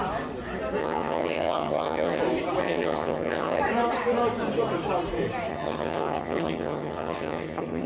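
Chatter of several people talking at once, overlapping conversation in which no single voice stands out.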